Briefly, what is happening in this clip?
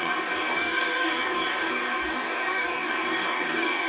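A steady, sustained drone of many held tones, in the manner of a gong swell or ambient soundtrack pad, playing through a television's speaker.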